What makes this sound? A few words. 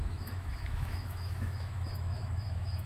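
cricket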